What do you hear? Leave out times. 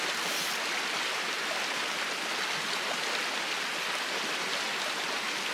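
Mountain stream rushing over rocks and small cascades: a steady, close rush of running water.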